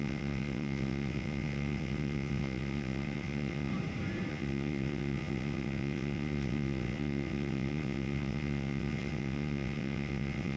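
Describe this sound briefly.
Steady cabin noise inside a jet airliner on descent: the low roar of the engines and the air rushing past the fuselage, with a faint high steady whine over it.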